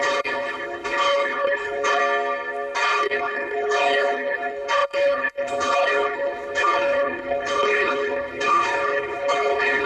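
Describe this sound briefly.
Two church bells, tuned to b' and d'', swinging together in a full peal: a steady stream of overlapping strokes, each tone ringing on under the next. It is the joint ringing of both bells that calls the parish to Mass.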